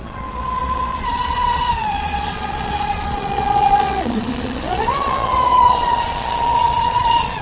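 Pro Boat Sonic Wake V2 RC speedboat's brushless electric motor at speed, a high whine that drops sharply about four and a half seconds in as the throttle is let off, then climbs straight back up and falls again near the end.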